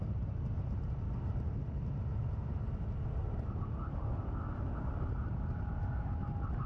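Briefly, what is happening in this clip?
Two-seater go-kart running at speed: its motor gives a steady whine whose pitch slides down and back up several times, over heavy wind rumble on the kart-mounted microphone.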